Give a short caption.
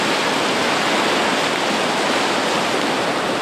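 Fast-moving floodwater rushing, a steady wash of noise.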